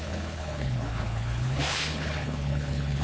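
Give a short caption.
Zenvo TSR-S's twin-supercharged V8 accelerating away and fading. After a brief silence it idles while stationary.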